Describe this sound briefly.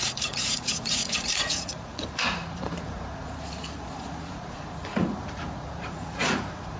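Tin snips cutting thin sheet-steel trim.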